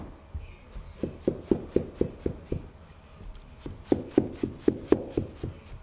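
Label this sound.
spray bottle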